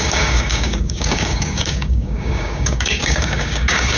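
Paper dollar bills rustling and crinkling as they are folded and slid into a paper cash envelope, with a scattering of short, quiet snaps and flicks.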